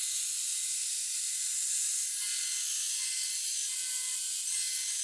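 Belt grinder grinding the bevel of a steel knife blade, heard faint and thin: a steady hiss with a light high whine and no low rumble.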